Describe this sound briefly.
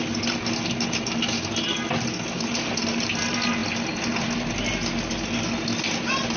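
Hands mixing wet, spice-coated grated potato and onion in a metal wok: soft wet rustling with scattered clicks and scrapes against the pan, over a steady hiss and a low hum.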